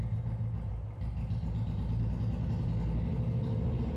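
Royal Enfield Bullet's single-cylinder four-stroke engine running just after a kick start, the revs dipping briefly about a second in and then picking back up.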